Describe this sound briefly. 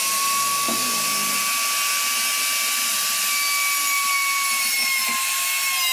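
Electric wood router cutting a slot through plywood.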